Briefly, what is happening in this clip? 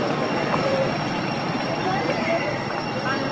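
Outdoor ambience: a steady noisy background with a thin, continuous high-pitched whine.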